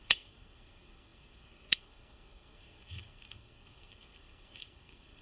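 Two sharp snaps, about a second and a half apart, as small dry pieces are broken by hand, then a few soft crinkles of birch bark being pushed into the split top of a dead-wood stick.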